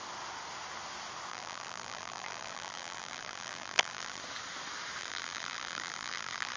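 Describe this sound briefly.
Steady outdoor hiss with no clear pitch.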